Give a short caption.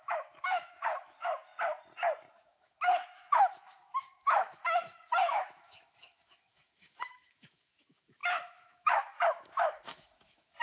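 Rabbit beagle barking on a rabbit's trail.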